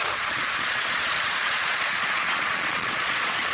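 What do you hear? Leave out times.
Surf breaking offshore and washing up the sand at the shoreline, a steady rush of water noise, with some wind on the microphone.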